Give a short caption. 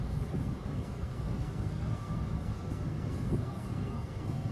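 Steady low rumble of a vehicle's engine and running gear, heard from inside the cabin as it drives slowly along a flooded road.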